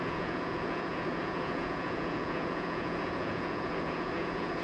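Monarch 10EE lathe running under power with its spindle turning, a steady machine hum carrying a constant high whine.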